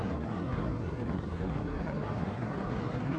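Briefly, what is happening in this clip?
Steady wind noise on a motorcycle rider's microphone at riding speed, with the bike's engine and road noise underneath.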